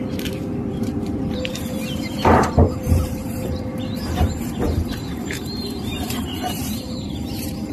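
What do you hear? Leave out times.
Mango leaves and branches rustling, with small clicks and knocks, as a bamboo fruit-picking pole with a cloth catch-bag is worked through the tree.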